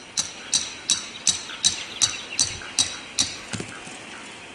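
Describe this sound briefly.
Hammer driving a metal tent peg.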